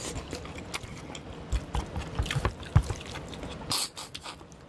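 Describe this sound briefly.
Close-miked eating sounds: fingers squishing and mixing rice with fish curry, along with chewing and lip-smacking. It is a dense, continuous run of wet clicks and smacks.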